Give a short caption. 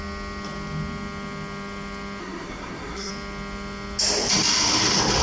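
Steady electrical hum of a 400 kg passenger lift standing with its doors open.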